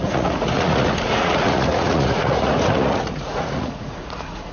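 Rotomolded plastic hull of a Jackson Coosa HD kayak scraping and rubbing as it is slid across a pickup truck's tailgate, a rough, crackly rasp that eases off about three seconds in.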